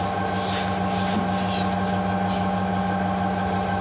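Steady mechanical hum from kitchen machinery, a constant drone with a few faint light clicks over it.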